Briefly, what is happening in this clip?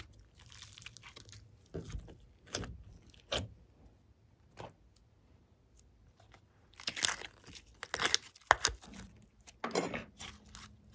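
Glossy slime being pulled apart and stretched by hand: irregular sticky crackles and tearing pops, coming in clusters with short pauses between.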